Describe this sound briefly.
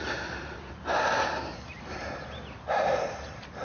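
A man breathing hard, out of breath from hauling a heavy log splitter by hand up a grade.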